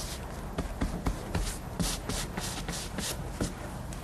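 Large polyester bristle paintbrush applying latex paint in short crisscross strokes: a faint, repeated swish of bristles on the board, about three strokes a second.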